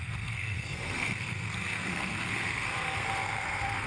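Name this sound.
wind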